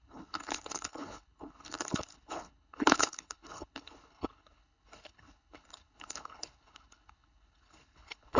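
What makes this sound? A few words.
slime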